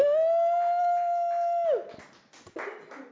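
A person's voice holding one long high note for nearly two seconds, scooping up into it and falling away at the end, after a short noisy burst at the start. A few short scattered sounds follow near the end.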